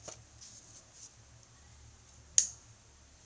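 Hands handling a corrugated cardboard box, with faint scuffs and light taps, and one sharp click about two-thirds of the way through.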